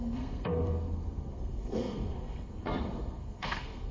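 Snooker balls knocking and clicking on the table: one loud knock with a brief ring about three-quarters of half a second in, a softer knock, then two sharp clicks near the end, the last one doubled.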